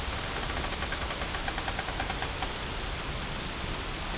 poplar woods, Drava river, Slovenia - creaks, winds, distant traffic hum